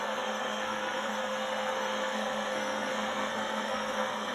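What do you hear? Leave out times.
Correa FU 2A milling machine running with a steady mechanical hum and whine.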